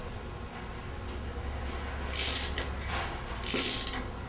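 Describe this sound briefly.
Hand tap cutting 8 mm threads into the soft magnesium of an air-cooled VW engine case.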